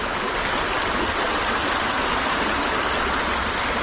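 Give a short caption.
Shallow creek water running steadily over rocks in a riffle, an even, unbroken rushing.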